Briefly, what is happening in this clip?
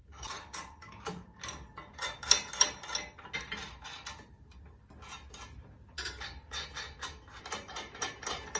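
Carriage bolts and nuts being fitted by hand to the steel bearing flanges and selector plate of a disc harrow.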